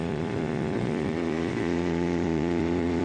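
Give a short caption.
Motorboat engine running steadily under way, holding an even pitch.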